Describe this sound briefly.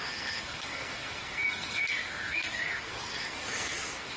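Scattered sharp knocks of a cleaver chopping on a wooden chopping block, with small birds chirping in short phrases now and then.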